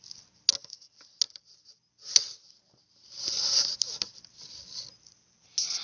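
Handling noise as plastic toy horses and dolls are moved about: a few sharp clicks and knocks, the loudest about two seconds in, then rustling.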